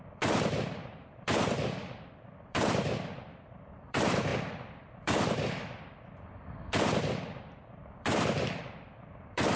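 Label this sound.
rifle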